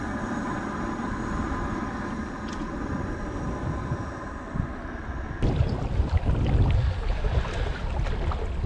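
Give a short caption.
A motorboat engine droning steadily in the distance, with a faint hum of engine tones.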